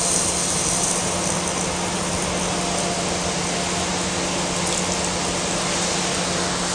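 OD cylindrical grinder running with a steady hum while coolant water sprays from the nozzle onto the spinning grinding wheel.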